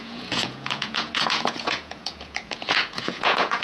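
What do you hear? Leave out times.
Thin plastic soda bottle crackling and clicking as a small knife cuts around it just below the cap, in irregular sharp snaps and scrapes.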